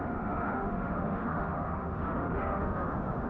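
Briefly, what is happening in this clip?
Airliner's jet engines running, a steady noise with wavering high tones, over strong wind buffeting the microphone.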